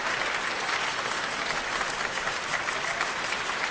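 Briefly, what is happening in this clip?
Audience applauding.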